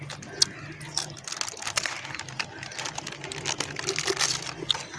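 Plastic chip packets crinkling and crackling as they are handled and one is bitten open.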